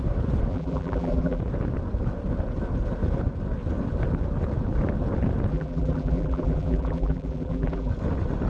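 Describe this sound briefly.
Wind rushing over the microphone of a camera riding on a track bicycle at racing speed, with a steady hum from the bike's wheels on the wooden velodrome boards.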